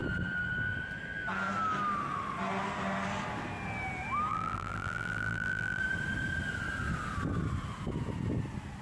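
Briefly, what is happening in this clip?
Fire engine siren on a wail. Its pitch rises quickly, holds high.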